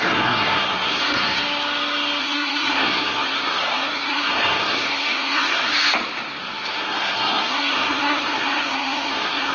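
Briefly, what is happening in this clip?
Montorfano GE14 CNC wire bending machine running through its bending cycle.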